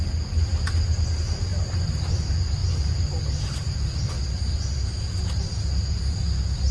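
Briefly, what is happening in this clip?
Steady high-pitched buzz of forest insects over a low, uneven rumble, with a few faint clicks.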